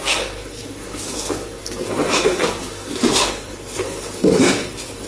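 Two karateka performing the kata Heian Nidan in unison: short swishes and snaps of gi sleeves with each technique, and bare feet moving on a wooden floor, with one louder thud about four seconds in.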